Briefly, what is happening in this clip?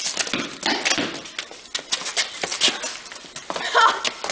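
A basketball dribbled on a concrete court, bouncing repeatedly at an uneven pace, with running footsteps on the concrete.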